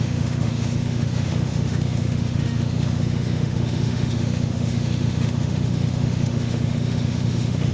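Water draining out of a vehicle's floor drain holes in several thin streams, trickling and splashing onto mud, over a steady low hum.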